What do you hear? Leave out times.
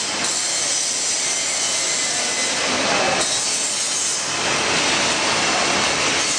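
Tymi Octans-126T thermal laminator running, feeding sheets through its conveyor and rollers: a steady mechanical rattle and hiss, full of quick irregular clicks.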